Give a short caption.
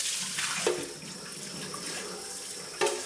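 Kitchen tap running water into a sink and splashing over a blender container held under it for rinsing, with a few knocks as the container is handled.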